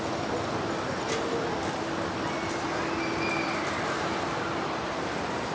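City street ambience: a steady wash of traffic noise, with a held hum that stops about four and a half seconds in and a single sharp click about a second in.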